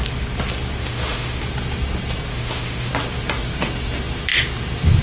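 Cloth wiping marker writing off a glass lightboard: faint scattered rubs and ticks, with one sharp click about four seconds in.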